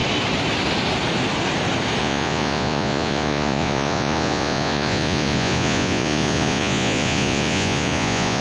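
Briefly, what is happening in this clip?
Floodwater rushing: a swollen, muddy river churning white, a steady loud rush with no break.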